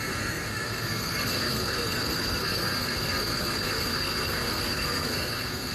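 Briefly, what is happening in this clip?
Ortur Laser Master 3 20 W diode laser engraver running a job: a steady rushing hiss from the machine.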